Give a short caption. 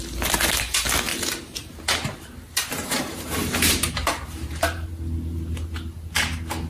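Yellow masking tape being peeled off a truck cab's drip rail in short, irregular rips, with the crinkle of the pulled tape crumpled in a gloved hand; it is being stripped while the seam sealer is still wet.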